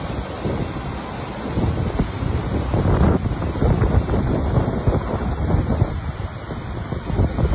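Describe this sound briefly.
Waterfall in heavy flood, a steady, loud rush of water pouring down a rock face and over a concrete step. Low gusts of wind buffet the microphone now and then. The heavy flow is what has closed the falls to bathers.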